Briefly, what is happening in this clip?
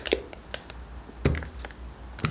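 Silicone spatula scraping thick batter into a plastic piping bag set in a cup, with the plastic bag crinkling and the spatula clicking against the rim.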